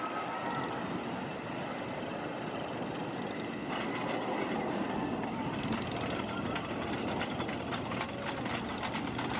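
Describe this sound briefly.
Philadelphia Toboggan Coasters wooden roller coaster train running along its track, a steady rumble mixed with passing road traffic.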